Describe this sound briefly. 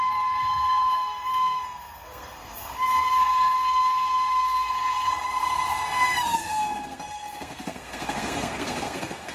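A WAP-7 electric locomotive's horn sounds two long blasts.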